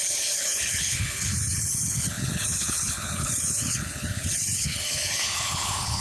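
A small electric power tool running steadily, with a hiss that comes and goes, as metal is worked during railing installation. Wind buffets the microphone.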